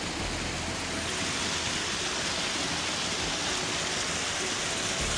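Steady rush of river white water churning through a narrow sandstone chute.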